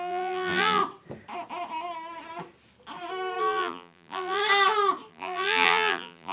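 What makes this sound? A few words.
baby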